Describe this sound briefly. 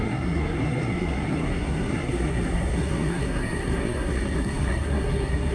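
Cabin noise of a Korail commuter electric train running.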